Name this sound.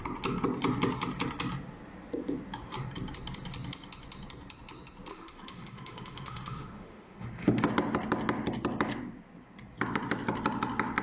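screwdriver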